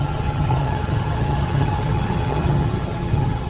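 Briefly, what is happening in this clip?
Electric passenger train running close past a platform: a continuous uneven rumble of wheels on rail, with a faint steady whine above it.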